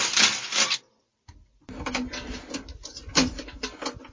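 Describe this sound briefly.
A power drill boring the mounting hole for an air-spring top bracket into the chassis frame, running in three bursts, the last one short. After a short break, a run of light clicks and knocks from parts being handled.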